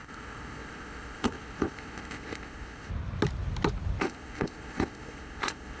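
Firewood being chopped: sharp strikes on wood, a pair and then a quicker run of six.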